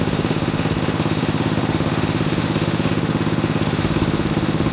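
Riding lawn tractor engine idling steadily with an even putter.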